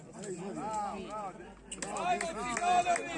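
Several voices shouting and calling out during a football match, overlapping one another. In the second half comes a quick run of sharp taps and knocks.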